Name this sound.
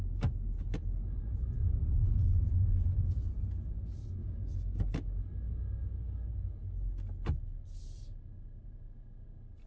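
car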